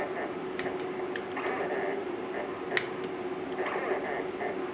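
Home-built Fellows-type gear shaper running as its shaper cutter cuts teeth in a metal gear blank: a steady motor hum with a sharp tick about every two seconds.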